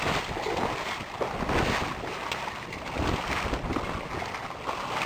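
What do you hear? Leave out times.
Gusty wind buffeting the camera microphone, a rough, uneven rush that swells and drops from moment to moment.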